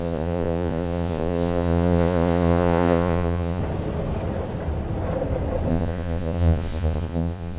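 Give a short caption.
2017 Honda Ridgeline's V6 engine and tyres heard from inside the cab while driving on a snow-covered road, with a steady low rumble of road noise.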